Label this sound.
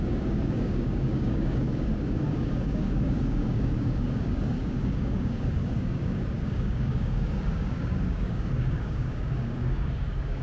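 traffic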